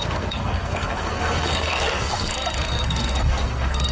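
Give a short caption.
Wind rumbling steadily on the microphone.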